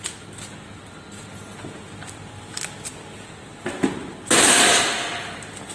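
Light clicks and knocks, then about four and a half seconds in a single loud bang with a sudden start that rings out and fades over about a second.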